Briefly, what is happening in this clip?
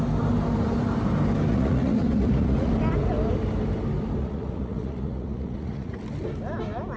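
A motor vehicle passing by.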